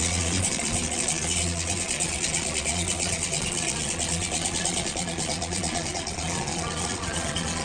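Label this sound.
car engine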